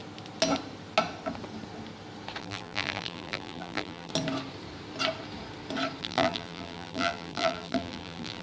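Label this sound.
stirring spoon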